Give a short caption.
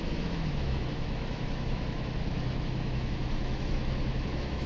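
Volvo B9TL double-decker bus's diesel engine running under way, heard from the upper deck with road rumble from a bumpy road.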